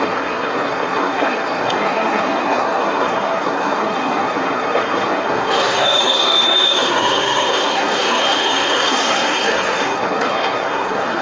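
Steam-hauled passenger coaches rolling slowly into a terminus platform, their wheels rumbling steadily on the rails. From about five and a half seconds in, a high metallic wheel squeal rises, peaks briefly and fades out about four seconds later.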